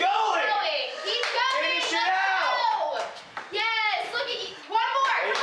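Mostly speech: girls' voices talking and calling out over each other, with a few hand claps mixed in.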